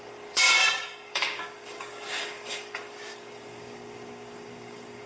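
Steel clanging once on a blacksmith's anvil, a sharp hit with a short metallic ring, followed about a second later by a lighter clank and a few faint taps. A steady low hum runs underneath.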